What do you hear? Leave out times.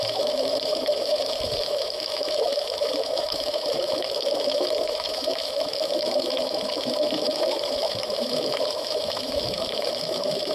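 Steady, muffled rushing of water heard through an underwater camera while snorkeling.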